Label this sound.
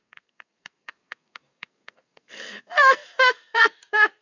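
laughter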